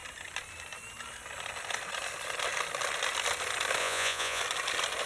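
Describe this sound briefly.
Toy articulated trolleybus and tram rolling over rough concrete.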